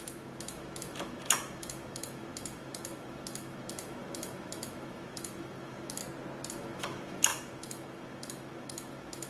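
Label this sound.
computer keyboard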